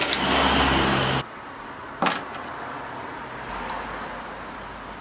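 A loud, steady mechanical hum that stops abruptly about one and a half seconds in, then a single sharp metallic clink, like a small metal countertop connector set down on the timber slab, over a quieter steady background.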